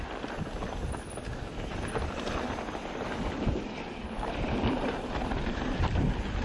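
Mountain bike descending a dirt trail: wind buffeting the microphone over the rumble and rattle of the tyres and bike on the dirt, growing louder as speed builds toward the end.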